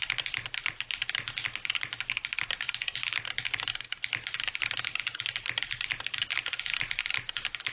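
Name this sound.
mechanical keyboard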